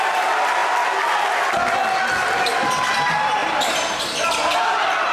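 Crowd voices and shouting in a school gym, with a basketball bouncing on the hardwood court and short sharp knocks throughout.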